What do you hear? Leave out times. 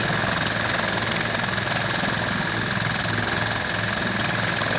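Fire-service rescue helicopter running on the ground close by with its rotors turning: a loud, steady rotor and engine noise with a constant high turbine whine.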